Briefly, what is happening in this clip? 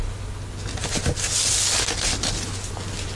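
Paper record sleeves being handled.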